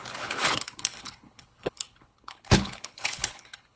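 Wrappers of a stack of 2020 Panini Prizm trading-card packs crinkling and rustling as the packs are lifted out of the cardboard hobby box, with scattered light clicks and one sharp knock about two and a half seconds in.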